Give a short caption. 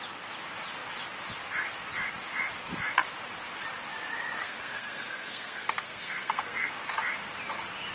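Small birds chirping repeatedly in short runs of high notes, with occasional soft, wet squelches of hands rubbing masala paste into a whole plucked duck.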